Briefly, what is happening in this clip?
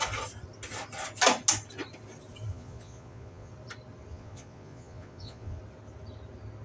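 Yellow electrical wire being pushed and pulled through grey flexible corrugated PVC conduit by hand, with short scraping and clicking handling noises in scattered spells and quieter stretches between.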